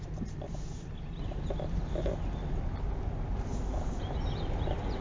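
Car driving slowly on a paved road: a steady low rumble of tyres and engine, with a few light clicks and two brief hisses.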